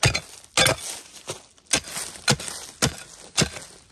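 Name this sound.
hand tool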